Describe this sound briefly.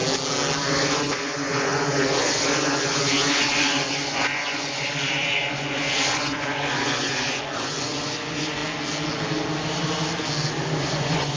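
The engines of a field of 270 micro sprint race cars running at racing speed around a dirt oval: a continuous engine drone whose pitch wavers as the cars go round, over a steady hiss.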